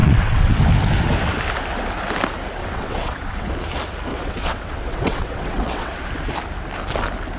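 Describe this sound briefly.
Wind buffeting the microphone over small waves lapping on a pebble beach.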